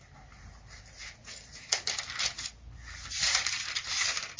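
Thin Bible pages being leafed through: a few dry rustles about two seconds in, then a longer run of rustling toward the end.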